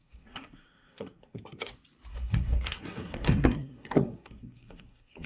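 The plastic housing of a dismantled Husqvarna 350 chainsaw being handled and shifted on a workbench. Scattered light clicks and taps, with a run of heavier thunks and knocks in the middle.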